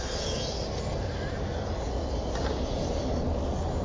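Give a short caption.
Electric 1/10-scale RC touring cars running laps, their brushless motors whining in rising and falling glides, over a steady low rumble.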